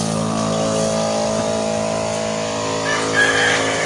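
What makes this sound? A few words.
sprayer pump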